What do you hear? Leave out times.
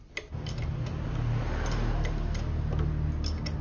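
Scattered light metallic clicks and taps of a spanner and parts being handled on a Yamaha Vega ZR's opened clutch.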